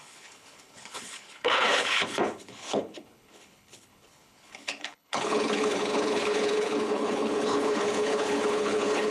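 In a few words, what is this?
drill press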